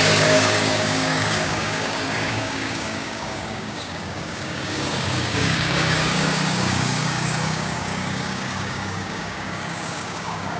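Street traffic: cars passing on the avenue, one loud right at the start and fading over a couple of seconds, and another swelling past about five and a half seconds in, over a steady road hum.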